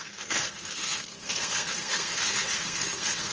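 Thin plastic packaging bags crinkling and rustling irregularly as they are handled and opened.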